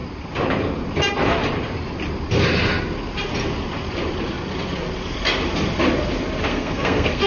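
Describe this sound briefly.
Big buses running with a steady low engine rumble.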